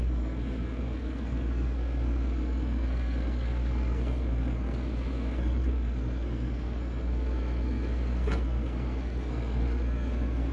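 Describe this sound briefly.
Excavator diesel engine running steadily under working load, a constant low hum, as the bucket levels loose soil.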